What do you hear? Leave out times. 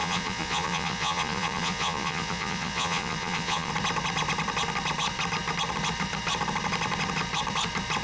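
Hitachi DK505-2 26MB stepper-motor hard drive seeking rapidly: a dense chatter of head steps over the steady whir of the spindle.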